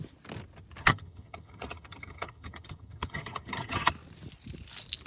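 A set of car keys jangling and clicking as they are picked up and handled, with a sharp click about a second in and a run of quicker rattles around four to five seconds in.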